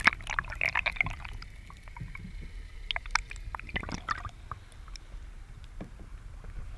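Sea water heard with the microphone underwater: bubbling and fizzing crackle at first, then quieter with scattered sharp clicks.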